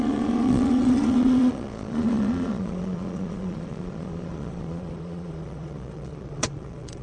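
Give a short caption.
Honda B18C 1.8-litre DOHC VTEC four-cylinder in a Civic, heard from inside the cabin at speed. The engine pulls hard, its pitch climbing with a few brief breaks in the note.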